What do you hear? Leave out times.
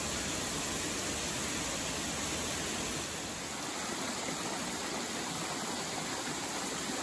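Steady rush of a mountain brook cascading down over rock ledges in a series of small waterfalls.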